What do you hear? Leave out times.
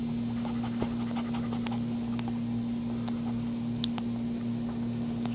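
Mother dog panting just after giving birth, over a steady low hum.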